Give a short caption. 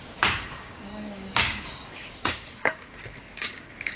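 An axe chopping thin branches against a wooden chopping stump.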